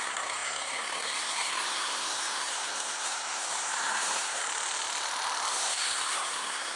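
Radio-controlled model aeroplane's engine running faintly in the distance as the plane taxis on the ground, a steady buzz.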